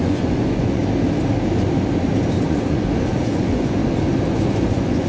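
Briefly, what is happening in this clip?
Airbus A320 passenger-cabin noise on final approach: a steady rush of engines and airflow.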